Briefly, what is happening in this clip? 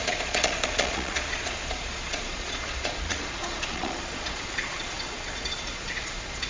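1980s Norelco drip coffee maker brewing.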